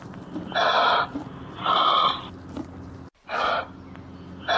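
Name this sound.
kangaroo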